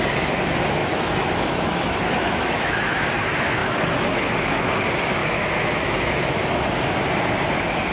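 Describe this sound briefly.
Several go-kart engines running together on an indoor track, a steady echoing drone. Their higher engine notes rise and fall faintly as the karts come through the corners.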